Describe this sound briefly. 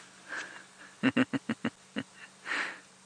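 African wild dogs making short breathy sounds at close range.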